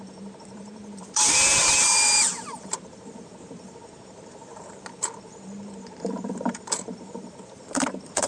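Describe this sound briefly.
Wood pieces and hand tools knocking and clattering on a workbench as a small wooden birdhouse is assembled.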